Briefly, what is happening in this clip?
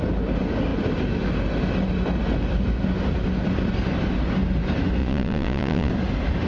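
Long freight train's flatcars rolling steadily past: a continuous rumble of steel wheels on the rails with a low hum and scattered clicks as the wheels cross the rail joints.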